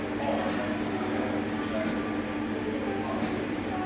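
Coffee shop ambience: a steady low hum under an indistinct murmur of distant conversation.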